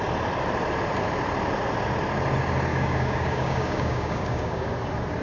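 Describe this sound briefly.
Engines of a line of utility bucket trucks running at idle.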